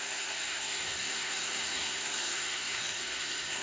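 Ryobi PSBHM01 18V brushless cordless hammer drill running steadily in regular drilling mode, no hammer action, its twist bit boring through a block of wood.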